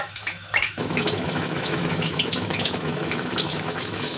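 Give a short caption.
Besan-battered naan frying in hot oil and ghee.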